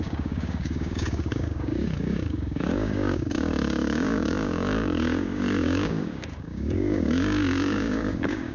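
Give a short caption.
Kawasaki KX four-stroke motocross bike racing over rough singletrack, engine revving up and down without a break as the rider works the throttle through the gears. Wind rushes on the helmet microphone and the chassis rattles and knocks over the ruts.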